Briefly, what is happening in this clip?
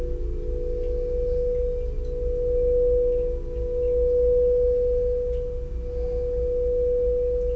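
Crystal singing bowls sung with a wand.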